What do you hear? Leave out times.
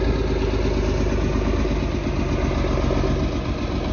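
Foden 6x6 recovery truck's diesel engine running steadily as the truck is backed into position.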